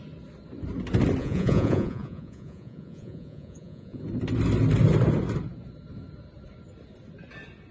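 Filled plastic jerrycans running down a stainless steel gravity roller conveyor, two in turn. Each run is a noisy rumble of about a second that swells and fades, and the second is louder. A faint knock comes near the end.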